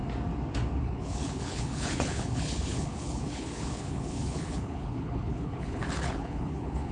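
Gloved hand rubbing the back of a sheet of paper pressed onto a painted plate, taking a monotype print: a dry rustling hiss for a few seconds. About six seconds in comes a brief rustle as the sheet is peeled off the plate.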